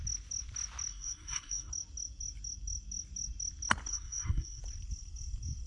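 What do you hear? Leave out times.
An insect trilling steadily in a high, rapid, even pulse, over low rumbling noise and a few knocks.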